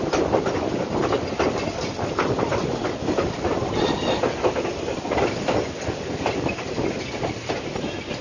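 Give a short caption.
Railroad passenger car rolling along the track.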